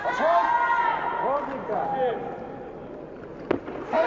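Arena voices shouting drawn-out calls of encouragement during a barbell clean, easing off after about two and a half seconds. A single sharp knock follows near the end, where the lifter catches the barbell on his shoulders.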